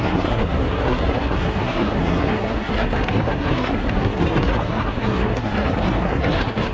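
Loud, steady rush of wind buffeting the microphone out of a moving train's window, over the low rumble of the train running along the track.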